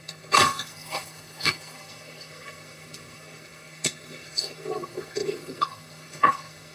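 Steel spatula clanking and scraping against an aluminium pressure cooker while stirring mutton that is frying down until the oil separates: a handful of sharp knocks, the loudest about half a second in, with softer scrapes between. A steady low hum runs underneath.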